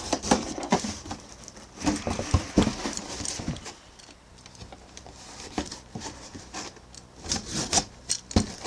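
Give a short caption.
Cardboard shipping box being handled and opened by hand: irregular rustling and scraping of cardboard, with scattered taps and clicks.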